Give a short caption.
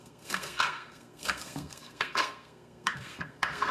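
Kitchen knife chopping rolled collard green leaves on a wooden cutting board.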